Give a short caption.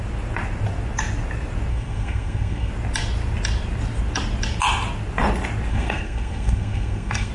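Irregular light clicks and ticks from hand-stitching a leather cover onto a motorcycle lever, as needles and thread are handled against the lever.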